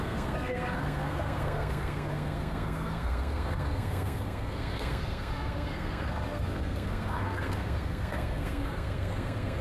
No., Lane, Zhōngzhèng Road, Xindian District - Soundwalk
The market is being closed down, Zoom H4n+ Soundman OKM II